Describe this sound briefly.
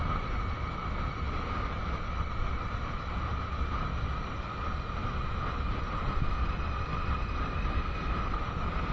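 Wind buffeting the microphone over the steady running of a 2001 Honda CBR600F4i's inline-four engine as the motorcycle cruises along at an even speed. The wind rumble is the loudest part, with a steady engine whine above it.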